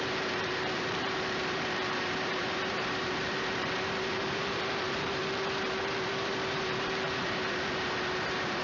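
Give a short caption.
Electric motor and propeller of a FliteTest Bloody Wonder RC foam plane running at a steady throttle, heard from a camera on the plane: an even whine that barely shifts in pitch over a constant rush of air.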